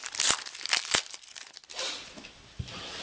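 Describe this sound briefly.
Foil wrapper of a 2010 Epix football trading card pack being torn open and crinkled by hand.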